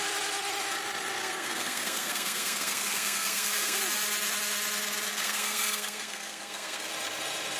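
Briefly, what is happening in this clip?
Metal lathe drilling into a large stainless steel boss with a big twist drill in the tailstock: the machine runs steadily under the cut with several held shrill tones from the drill.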